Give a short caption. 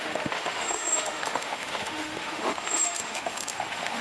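Steady crunching and crackling of gravel and dirt, with many small sharp ticks throughout.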